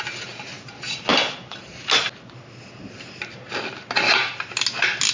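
Oxygen sensor being screwed into the bung of a stainless steel catalytic converter downpipe and tightened with an open-end wrench: metal rubbing and scraping, with sharp clinks about one and two seconds in and a quick run of them near the end.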